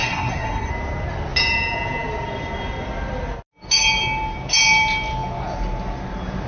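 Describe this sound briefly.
Brass temple bells struck again and again, about seven clangs, each ringing on, over crowd chatter.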